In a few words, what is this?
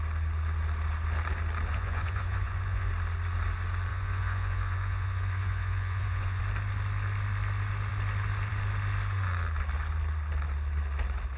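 kart engine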